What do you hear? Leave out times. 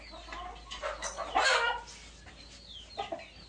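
Domestic chickens clucking: runs of short, quickly repeated calls, with a few louder single calls standing out.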